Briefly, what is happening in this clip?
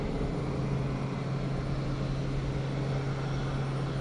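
Rhein-Flugzeugbau Fanjet 600 taxiing, its turboshaft-driven ducted fan running steadily with a strong even hum over a broad rushing noise.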